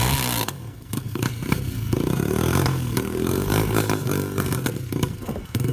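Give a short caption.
Small motorcycle engine revving up and down again and again, its pitch rising and falling, with a few short drops in level.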